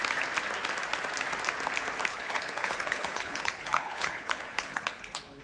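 Audience applauding, the clapping fading away about five seconds in.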